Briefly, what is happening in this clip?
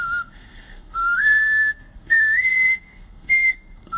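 A man whistling in an unusual way, without pursed lips: a single clear, high tone that glides up and down in a wandering tune.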